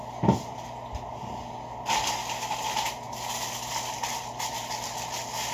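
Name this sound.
paper wrapper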